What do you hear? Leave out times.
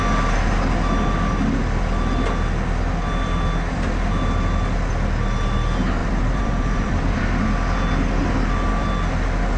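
A heavy diesel engine runs steadily.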